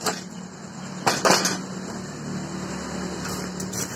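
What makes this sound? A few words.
welding and metal clanks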